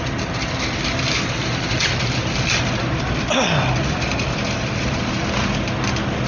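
Grocery-store background hum, steady and low, of the kind that refrigerated display cases give off, with a few faint clicks. About three and a half seconds in, a brief sound falls in pitch and is the loudest thing heard.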